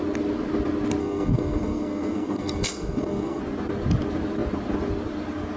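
Small plastic LOZ mini building bricks clicking as they are pressed together and handled, a few separate sharp clicks, the loudest about two and a half seconds in, over a steady low hum.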